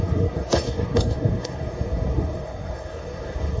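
A plastic vacuum cleaner powerhead being struck hard: one loud, sharp crack about three-quarters of a second in, then two lighter knocks about half a second apart. Wind rumbles on the microphone. The powerhead holds together under the blows and is tough to break.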